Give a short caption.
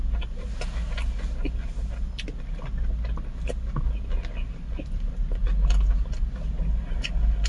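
Close-up eating sounds: a person chewing pork bulgogi wrapped in cabbage leaves, with many small scattered mouth clicks.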